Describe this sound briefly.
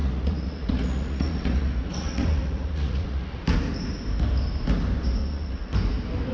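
A basketball bouncing on a hardwood gym floor in irregular thuds, with short high squeaks of sneakers on the floor, all echoing in a large sports hall.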